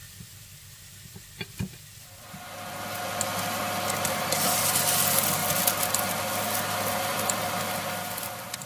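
Tomato rings filled with egg batter sizzling in hot oil in a frying pan. The sizzle swells up about two seconds in and dies away near the end. Before it there are a couple of light clicks.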